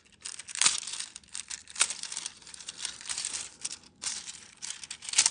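Sheet of silver nail transfer foil crinkling in the fingers as it is pressed onto a gel nail tip and lifted off, with sharp crackles about a half, one and a half and five seconds in.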